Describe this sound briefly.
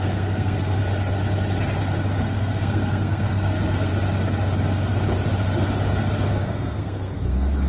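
Komatsu D85EX crawler dozer's six-cylinder diesel engine running hard while pushing soil and rock.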